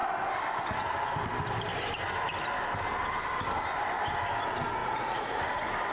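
Basketball dribbled on a hardwood gym floor, a run of repeated thuds over the chatter of a crowd in a large gymnasium.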